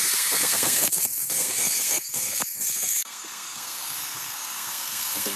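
Makita circular saw running and cutting through a wooden board, a loud whine and rush of blade noise that stops about three seconds in, leaving a quieter steady hiss.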